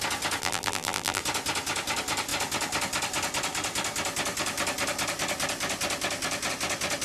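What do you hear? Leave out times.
Home-made single-cylinder steam engine running fast on 20 psi of steam: a rapid, even, unbroken rattle of exhaust beats.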